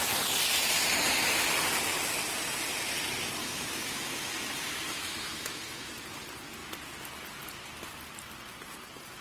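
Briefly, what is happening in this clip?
A vehicle passing on a wet, slushy road.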